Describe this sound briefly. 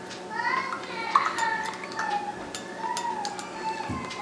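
Light clinks of a wooden skewer against a glass measuring cup as water is stirred, a few scattered taps.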